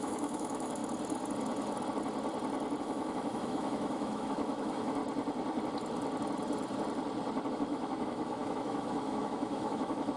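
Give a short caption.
Milling machine running.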